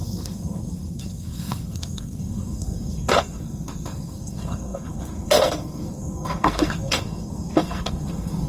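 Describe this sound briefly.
A few sharp clicks and taps over a steady high hiss.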